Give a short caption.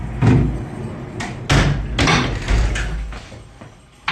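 Wardrobe door being opened and handled.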